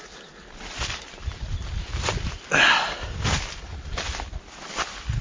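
Footsteps of a person wading through dense undergrowth, with leaves and stems brushing and rustling against him in irregular strokes, one louder swish about halfway.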